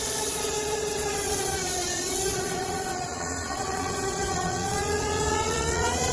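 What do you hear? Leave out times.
Turbowheel Phaeton electric scooter's hub motor whining at full speed as its tyre spins in a smoking burnout, with a steady hiss from the tyre scrubbing the ground.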